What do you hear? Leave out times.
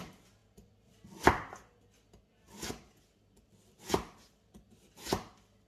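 Cleaver slicing lemongrass stalks on a wooden chopping board.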